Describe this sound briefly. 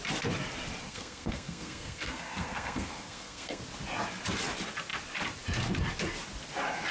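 Rough play between dogs and a person on a carpeted floor: scuffling and rustling broken by irregular knocks and thumps.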